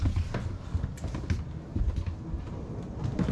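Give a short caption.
Scattered knocks and clicks with low thumps inside a travel trailer, fitting cabinet doors and footsteps on the camper floor.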